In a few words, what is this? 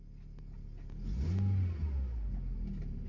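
car engine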